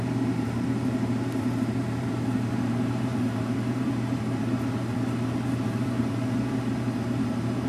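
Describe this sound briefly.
A steady low mechanical hum with no distinct events.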